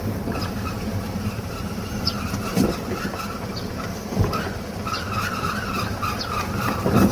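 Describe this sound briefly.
Car driving slowly, heard from inside.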